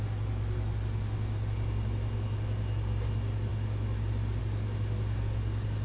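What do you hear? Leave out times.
Steady low hum and whir of a running fan, unchanging throughout.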